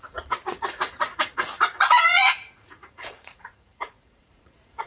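Chickens clucking in a run of quick, short notes, then one loud, brief wavering call about two seconds in, followed by a few scattered clucks.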